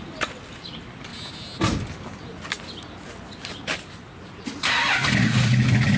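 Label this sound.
car engine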